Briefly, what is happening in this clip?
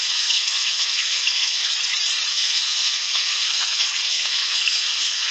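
Steady hiss of water churning in a small garden pond, even and unbroken, with no separate splashes.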